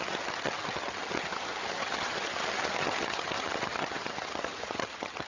Soundscapes > Nature
Rain drips onto the tent roof during the night.